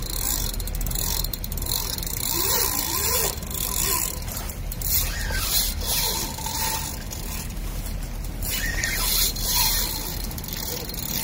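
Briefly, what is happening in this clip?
Spinning reel working during a fight with a big sturgeon.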